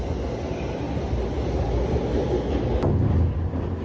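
Steady outdoor background noise, then a sudden switch about three seconds in to a train running, heard from inside the carriage as it crosses a steel truss bridge: a steady low rumble.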